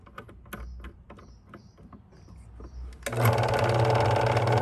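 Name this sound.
key-cutting machine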